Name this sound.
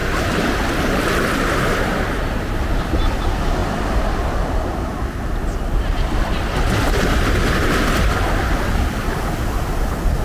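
ocean waves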